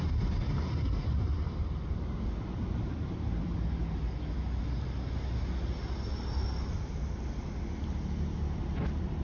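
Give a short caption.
City street traffic with buses and cars driving past.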